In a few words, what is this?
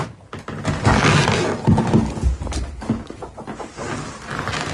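chickens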